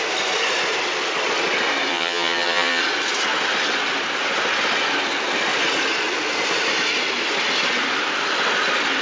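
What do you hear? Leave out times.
Victorian Railways R class steam locomotive approaching and passing under steam, its exhaust beating rapidly and growing louder.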